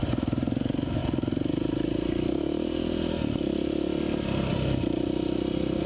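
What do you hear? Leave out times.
Off-road motorcycle engine heard from on board while riding, running steadily under load.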